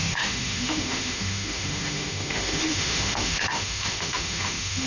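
Metal spatula stirring and scraping mutton trotters in thick masala inside a pressure cooker pot, with sharp clicks as it knocks the pot, over a steady sizzle of the masala frying.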